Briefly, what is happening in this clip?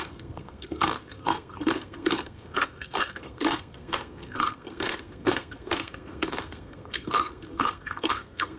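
Chewing and crunching a mouthful of frozen passion fruit pulp, the hard black seeds cracking between the teeth in rapid, dense crunches, with a couple of short lulls.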